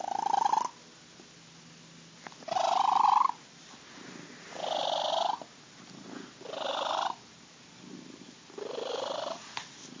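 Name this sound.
cat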